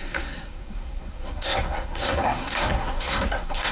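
A hand tool worked quickly back and forth on a long-fitted, stiff fastener on a lawnmower deck, making a run of short rasping strokes, several a second, that start about a second in.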